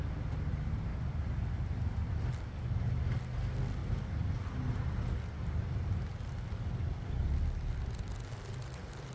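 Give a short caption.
Motorcycle riding through traffic: a steady low road rumble.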